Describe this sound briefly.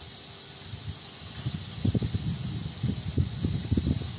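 Ol49 steam locomotive at a station.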